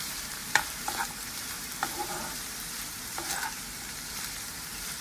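Diced yam, raw plantain and long beans sizzling in oil in a nonstick pan as a metal spatula stirs them, with a few sharp clicks of the spatula against the pan. The cooking water has boiled off and the vegetables are frying dry toward light brown.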